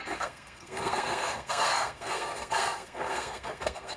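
A coin scraping the scratch-off coating off a paper lottery ticket on a wooden table, in a series of short back-and-forth strokes.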